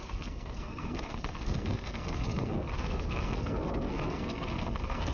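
Wind buffeting the camera microphone, with steady rumble and rattle from a mountain bike riding a downhill trail.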